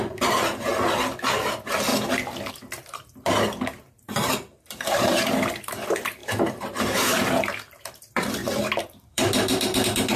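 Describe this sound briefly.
Metal ladle stirring thick sambar in a large metal pot: repeated scrapes and clinks of the ladle against the pot with the liquid sloshing, coming in spurts with short pauses.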